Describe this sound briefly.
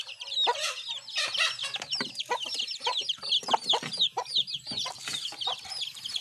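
A brood of chicks peeping constantly in many short, high, falling peeps, with a hen clucking among them and a few scattered knocks.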